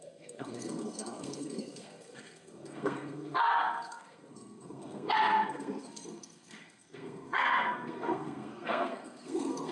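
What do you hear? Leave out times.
West Highland White Terrier and Havanese puppies barking in play while tugging at a toy: about ten sharp, high barks, some in quick pairs, with quieter low sounds from the tussle in between.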